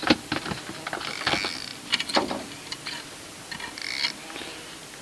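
Irregular sharp clicks and knocks with brief rustling: fishing tackle being handled in a small metal boat.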